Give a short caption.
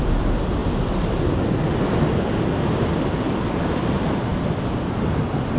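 Small sea waves breaking and washing up a sand-and-pebble beach.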